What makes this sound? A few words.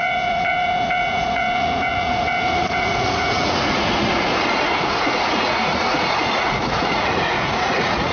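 freight train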